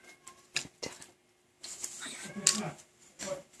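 Hands squishing and working in a tray of soapy milk, with a few small wet clicks, and a short pitched, gliding vocal sound about halfway through.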